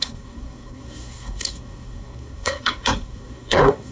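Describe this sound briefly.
Scissors snipping the yarn off a finished crochet piece: a few short, sharp clicks spread apart.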